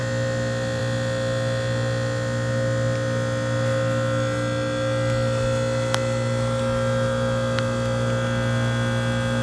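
1996 American Standard heat pump outdoor unit running during its defrost cycle, giving a steady electrical hum with a couple of faint ticks.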